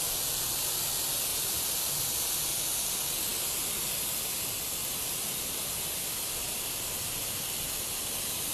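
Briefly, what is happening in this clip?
High-pressure water jet from a Bandori RS 3000 industrial pressure washer spraying onto pavement: a steady hiss with a low rumble underneath.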